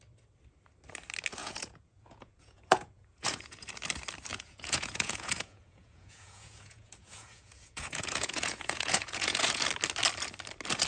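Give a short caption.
Cardboard toy box being handled and opened, with scattered scraping, rustling and clicks.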